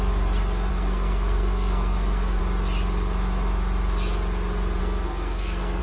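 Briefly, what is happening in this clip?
A steady low hum.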